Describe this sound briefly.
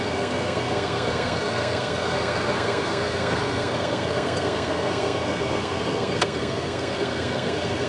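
Hot air rework gun's blower running steadily, heating the solder under the SGRAM memory chips while they are desoldered and lifted off with tweezers.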